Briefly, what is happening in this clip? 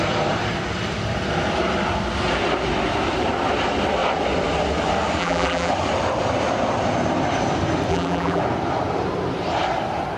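Jet engines of a Boeing 737-800 on landing approach, passing low overhead: a loud, steady rush of jet noise with a faint high whine.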